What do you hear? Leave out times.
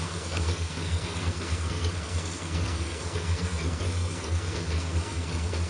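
Spice masala frying and being stirred with a steel spatula in a steel kadai, a steady sizzle over a constant low machine hum.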